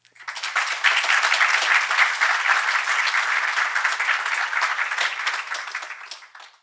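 Audience applauding, many hands clapping together; it swells within the first second and dies away near the end.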